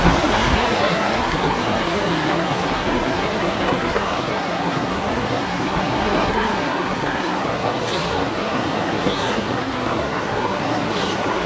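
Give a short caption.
Steady rushing of a shallow mountain stream running over rocky riffles, an even continuous hiss of moving water.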